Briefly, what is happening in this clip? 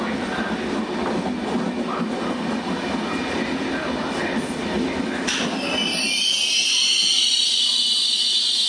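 Trenitalia double-deck regional train rolling into the platform with a heavy rumble and wheel clicks over the rail joints.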